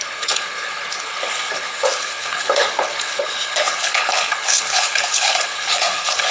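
Small screwdriver unscrewing a tiny screw from the battery-compartment cover of a plastic desk thermometer, giving faint irregular clicks and scrapes of metal on the screw and the plastic case. The clicks are sparse at first and come thicker from about one and a half seconds in.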